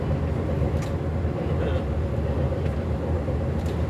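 Diesel engine of an MAN railbus running steadily under the rumble of the moving railcar, with a few short clicks.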